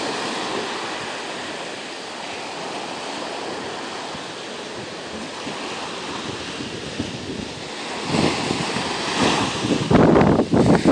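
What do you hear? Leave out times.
Small ocean waves washing up and drawing back on a sandy beach, a steady surf wash.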